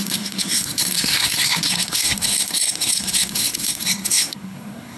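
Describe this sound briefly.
Baking paper crinkling and rustling in loud bursts as it is peeled away from the sides of a chocolate tart.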